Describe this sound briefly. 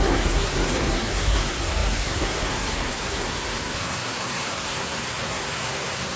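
Steady rain.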